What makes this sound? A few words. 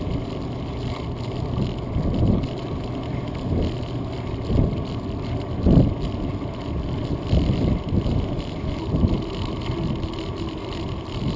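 bicycle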